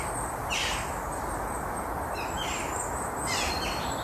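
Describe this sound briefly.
Birds chirping and calling in a steady stream of short calls over a constant low background rumble.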